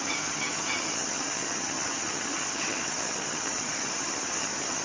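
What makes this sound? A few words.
bird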